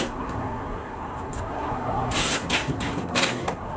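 A hand tool scraping against drywall in several short strokes, a few seconds apart.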